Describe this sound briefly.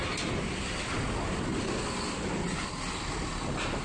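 Heavy intercity buses moving on a ferry pier.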